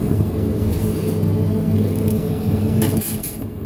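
Steady low mechanical hum of supermarket refrigerated display cabinets, with a brief rustle or knock near the end.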